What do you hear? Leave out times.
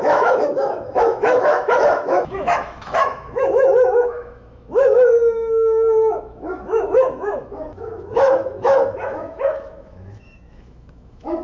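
Kennelled dogs barking repeatedly, with many overlapping barks.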